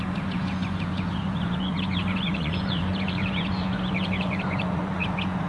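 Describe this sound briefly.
Songbirds chirping in the early-morning chorus: many short, high repeated chirps.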